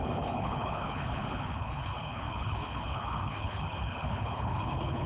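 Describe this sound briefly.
Crickets and other night insects chirring steadily over a constant low rumble.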